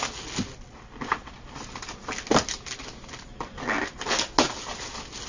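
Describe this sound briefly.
Foil-wrapped trading card packs crinkling and tearing as they are handled, in a run of irregular rustles and rips.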